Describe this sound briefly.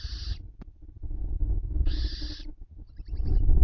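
Barn owls at the nest.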